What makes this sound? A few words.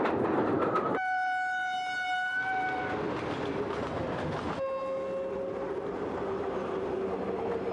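train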